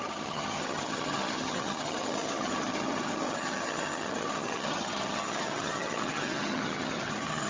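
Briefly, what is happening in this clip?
Many small two-stroke moped and light motorcycle engines running together as a column of riders passes slowly, a steady rattling buzz with no single engine standing out.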